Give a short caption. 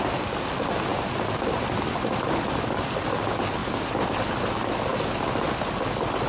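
Steady rain falling on wet brick pavers and garden leaves, with many individual drops ticking close by.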